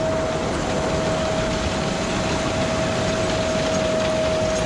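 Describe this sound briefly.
Case IH 150 tractor running as it pulls a seeder sowing corn: a steady engine sound with a high, constant whine on top.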